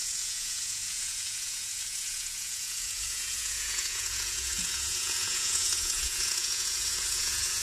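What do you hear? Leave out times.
Oiled fillet steak sizzling steadily in the hot, dry inner pot of an air fryer, starting suddenly as the steak goes in: the pot is up to searing temperature.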